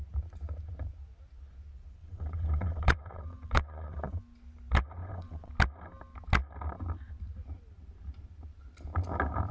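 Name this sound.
paintball marker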